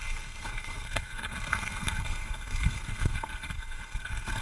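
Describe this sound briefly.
Mountain bike riding fast downhill over rough dirt trail: wind buffeting the microphone and the uneven rumble and rattle of the tyres and bike, with a few sharp knocks from bumps along the way.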